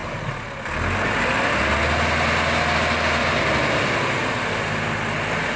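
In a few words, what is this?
tractor engine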